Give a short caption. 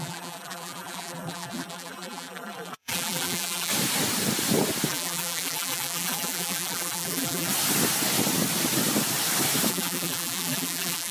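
Waterfall rushing, with wind buffeting the microphone, across three clips cut together.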